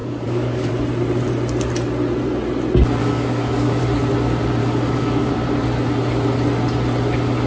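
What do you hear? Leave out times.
A large pot of water at a rolling boil on an electric cooktop, with the cooktop's steady electrical hum underneath.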